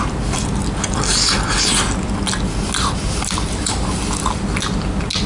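A person chewing a mouthful of pizza with the mouth closed: soft crunching and wet mouth clicks, with a few sharper clicks in the second half.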